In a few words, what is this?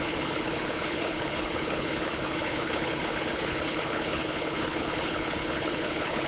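diesel engine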